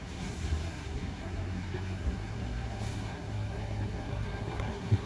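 Sydney Trains Tangara double-deck electric train pulling into the platform, a low rumble with a steady hum growing slowly louder as it nears.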